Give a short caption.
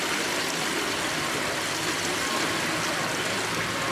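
Steady rushing and splashing of water on a choppy pool.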